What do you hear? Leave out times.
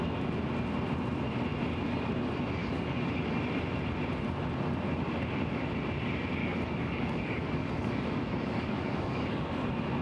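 Steady running noise inside a JR Central N700 series Shinkansen motor car at speed: a broad, even rumble of wheels, rails and air.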